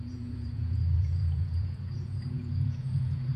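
Outdoor ambience beside a small creek: a steady low rumble with a faint hum, a thin high whine and faint, short, high chirps of small animals.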